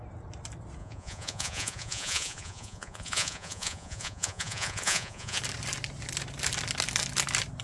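Clear plastic bag crinkling and rustling in the hands as a part is pulled out of it, with irregular crackles throughout.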